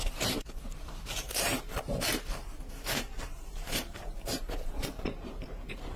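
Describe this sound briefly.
Crisp, dry brown snack sticks being bitten and chewed close to a lapel microphone.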